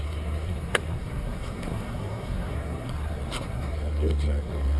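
Low, steady outdoor rumble that swells in the last couple of seconds, with two light clicks and faint voices in the background.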